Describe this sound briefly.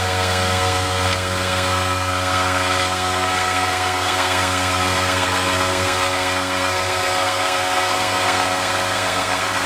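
A 1x30 belt sander running steadily, its motor humming loud and even, while a knife blade held in a C-clamp is dabbed against the belt at the platen edge to grind a rock pattern into the steel.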